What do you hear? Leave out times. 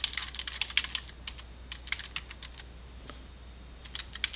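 Typing on a computer keyboard.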